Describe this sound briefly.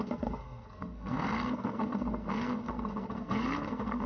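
Lamborghini Urus's twin-turbo V8 revved in about four short blips through an aftermarket Quicksilver exhaust, each rising in pitch and dropping back to idle. The exhaust valves are switched from closed to open for the later blips.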